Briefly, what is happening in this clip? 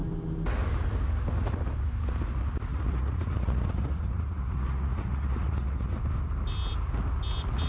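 Car cruising at highway speed: loud steady wind rush and road noise with an engine drone underneath.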